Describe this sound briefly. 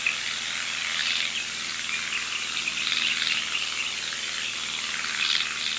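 Bald eagles calling.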